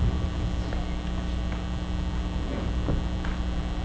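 Steady electrical mains hum, a low drone with a few higher buzzing overtones, with a few faint ticks over it.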